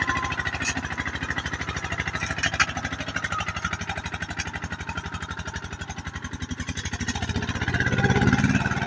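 Kubota two-wheel walking tractor's single-cylinder diesel engine chugging steadily as it pulls a loaded cassava trailer, growing louder near the end.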